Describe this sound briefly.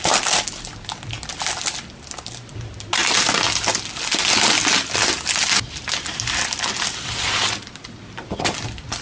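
Cellophane wrapping on a pack of glitter laminate sheets crinkling as it is handled, in two loud stretches. Quieter rustling of the sheets and their backing paper follows.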